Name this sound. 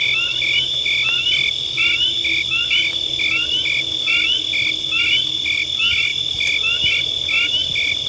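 cricket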